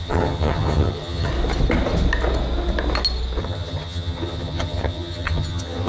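A dog stepping off its bed and walking across a wooden deck: light clicks of claws on the boards and faint jingling of collar tags, with a louder close rustle right at the microphone near the end as the dog reaches it.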